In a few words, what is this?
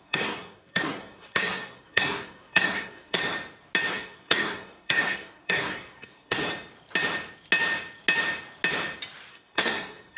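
hammer on anvil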